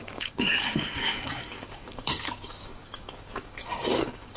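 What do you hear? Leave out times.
Close-up eating sounds: chewing and biting fried chicken, with wet mouth clicks and smacks, and sips from a bowl.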